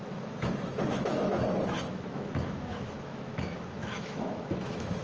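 Hammering in a woodworking shop: a string of sharp, irregular knocks roughly a second apart, with one louder, longer noisy burst about a second in.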